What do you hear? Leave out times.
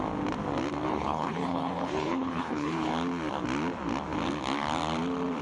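Sport quad (ATV) engine revving hard and backing off again and again as it is raced round a dirt track, its pitch climbing and falling with each straight and corner. Heard from the rider's seat, so the engine is close and loud.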